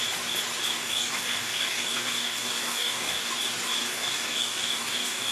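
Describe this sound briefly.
An insect chirping steadily in a fast, even pulsing rhythm.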